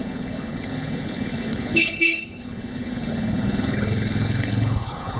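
Street traffic: a vehicle engine running, with a horn giving two short toots about two seconds in. The engine grows louder afterwards.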